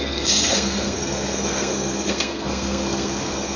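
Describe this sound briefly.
Steady machine hum with a few sharp clicks.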